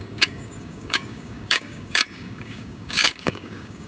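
Bolt of a custom 7mm PRC bolt-action rifle being worked after a shot: about six short, sharp metallic clicks spread over the few seconds, the loudest about three seconds in. The bolt lift still comes with a hard 'clicker', a pressure sign of an overly hot H1000 load.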